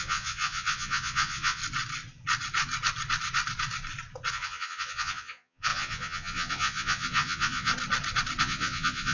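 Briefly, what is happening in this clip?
Stiff-bristled brush scrubbing a wet laptop motherboard in rapid back-and-forth strokes, cleaning off corrosion left by spilled wine.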